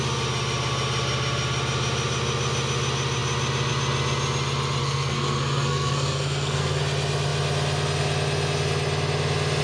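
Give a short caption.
Pickup truck doing a burnout: the engine is held at steady high revs while the rear tyres spin and squeal on the pavement.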